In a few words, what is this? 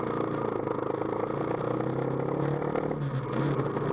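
motorcycle engine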